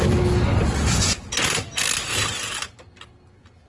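Craftsman cordless power tool whirring briefly as it spins out the last driveshaft flange bolt, followed by two sharp clacks.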